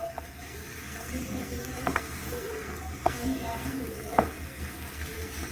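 Quail pieces frying in masala and oil in a kadai as a spatula stirs them, with a steady sizzle and a few sharp knocks of the spatula against the pan, the loudest about four seconds in.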